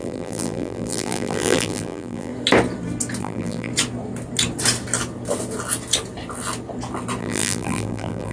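Close-up mukbang eating sounds: chewing and lip smacking, with fingers working rice and grilled chicken on aluminium foil, heard as a run of small clicks and smacks with one sharp click about two and a half seconds in. Later a glass of cola is drunk from.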